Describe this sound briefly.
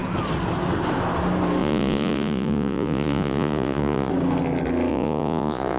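Sports car engines pulling away, first a steady drone.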